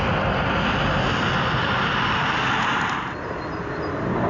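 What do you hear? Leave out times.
Electric multiple-unit trains rolling across a long railway viaduct, a steady rumble and rush of noise.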